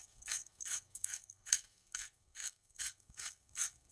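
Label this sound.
pepper mill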